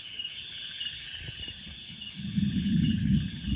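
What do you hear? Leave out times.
Insects chirping steadily in roadside vegetation, a constant high pulsing trill.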